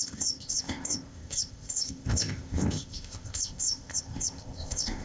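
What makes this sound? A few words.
bird chick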